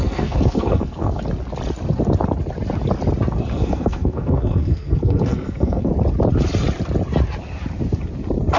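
Wind buffeting the microphone in uneven gusts, a low rumble throughout, with a few brief sharper sounds near the middle and end.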